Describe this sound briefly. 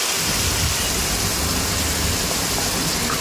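Onion-tomato spice masala sizzling steadily in oil in a kadhai as it cooks down.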